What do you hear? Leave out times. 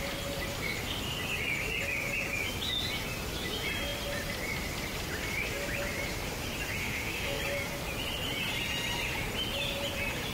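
Several small birds chirping and singing in quick bursts.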